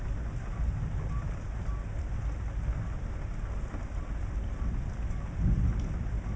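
Steady rain falling in a thunderstorm, with a low rumble of thunder swelling about five and a half seconds in.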